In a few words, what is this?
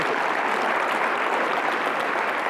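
applause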